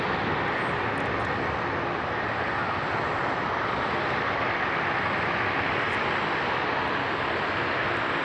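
Boeing 757-200's twin turbofan engines at takeoff thrust, a steady jet roar as the airliner starts its takeoff roll.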